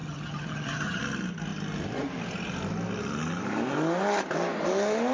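A car engine running at a steady low pitch, then revving up from about three seconds in, pitch climbing, with a short break and a second climb near the end.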